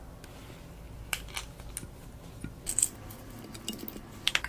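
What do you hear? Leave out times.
Small hard plastic pieces, such as flower beads, clicking and tapping against a glass dish: a scattering of light, sharp clicks.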